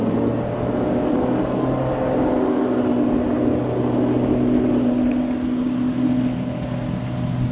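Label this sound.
outboard motor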